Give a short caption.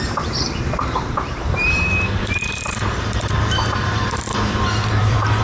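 Wild birds calling.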